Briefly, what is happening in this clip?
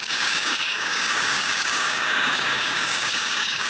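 Steady rushing noise of skiing fast down a groomed slope: skis hissing and scraping over packed snow, with wind rushing past the camera. It swells and eases a little with each turn.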